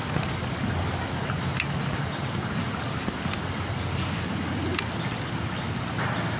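A low steady background rumble with a few short, high bird chirps, one just after the start, and two sharp clicks about three seconds apart, the first the louder.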